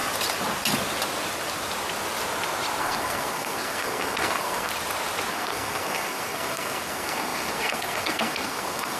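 Near-quiet background with faint, scattered ticks and scuffs of kittens' paws and claws on a concrete floor as they play: a sharp tick about half a second in and a small cluster of taps near the end.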